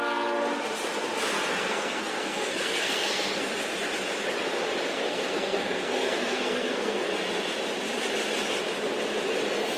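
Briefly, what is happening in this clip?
Freight locomotive's air horn sounding as it passes close by.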